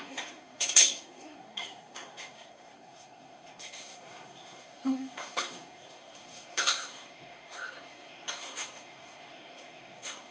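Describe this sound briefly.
Manual tile cutter and ceramic tiles being handled.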